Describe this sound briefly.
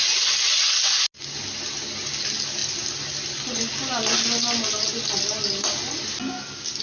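Potato pieces shallow-frying in hot mustard oil in an aluminium kadai: a loud, steady sizzle.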